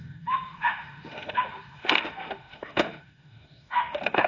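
A dog barking in several bursts, loudest near the end, with a single sharp click about three seconds in.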